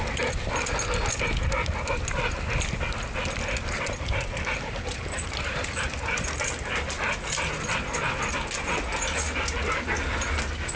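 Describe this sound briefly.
Dogs panting.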